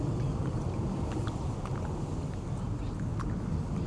Poelestein, Abcoude, Netherlands - Lakeside Abcoude
Originally recorded with SPS200 A-Format microphone. Afterwards decoded to binaural format for listening purposes. Soft lapping of little waves against the shore. Distant highway.
12 July 2018